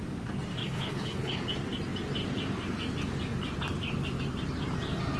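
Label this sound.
animal call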